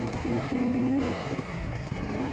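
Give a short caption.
Enduro dirt bike engines running over rough ground.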